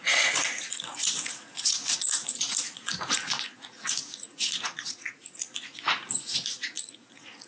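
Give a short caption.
Two kittens crunching dry kibble: a dense, irregular run of small sharp crunches and chewing clicks.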